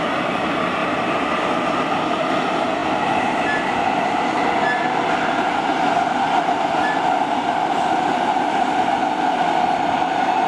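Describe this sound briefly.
Siemens Inspiro metro train pulling away.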